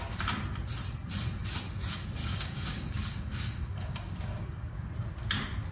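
Socket wrench ratcheting in a run of short strokes, about three a second, as a spark plug is turned back into the engine, then one sharp metallic click near the end.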